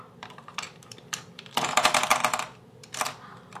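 Makeup pencils clicking and rattling against a clear acrylic organizer as they are handled and set back: scattered light clicks, a dense clatter about two seconds in, and a few more clicks after three seconds.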